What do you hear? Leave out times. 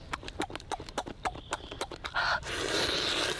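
Someone eating cooked crab by hand.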